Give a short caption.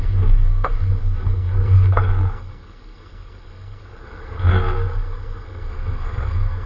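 Car driving fast on packed snow, heard through a camera mounted on the outside of the body: heavy wind buffeting on the microphone over a low rumble from the tyres.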